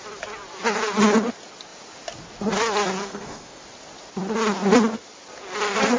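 A man moaning in pain through clenched teeth: four strained, wavering whimpers, each under a second long, from the fresh wound where his finger was cut off.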